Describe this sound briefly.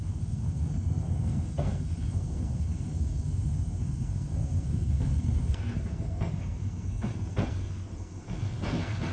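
Passenger train running along the line, heard from on board.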